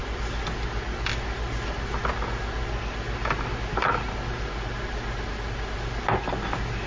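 Small screwdriver and baitcasting-reel parts being handled while a small washer is fitted: scattered light clicks and taps, two sharper clicks standing out about halfway through and near the end, over a steady low hum.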